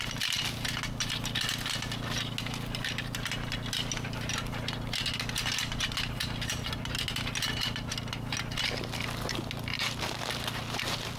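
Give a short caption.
Boots crunching through dry leaf litter and sticks cracking and snapping.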